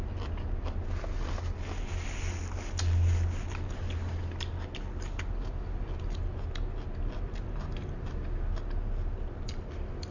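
Close-up chewing of a mouthful of crisp lettuce and onion salad: irregular crunching and sharp clicks of the mouth, over a steady low hum.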